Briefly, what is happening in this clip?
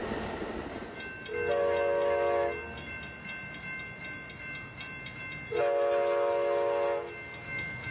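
Diesel-hauled Amtrak California bilevel passenger train approaching, its engine rumble and wheel noise growing steadily louder.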